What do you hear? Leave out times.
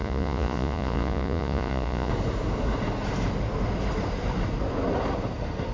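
Electric commuter trains running through a station on the Keikyu main line.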